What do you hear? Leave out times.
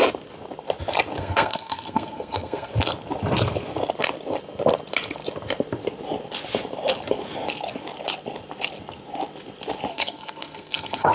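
Close-miked chewing and crunching of crispy pata (deep-fried pork knuckle) with rice and pinakbet. It is an irregular run of wet chews and crisp crunches from the fried skin, with louder crunches now and then.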